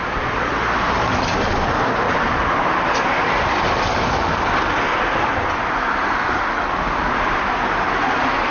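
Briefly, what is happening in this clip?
Cars passing on a street, their tyre and engine noise swelling and fading.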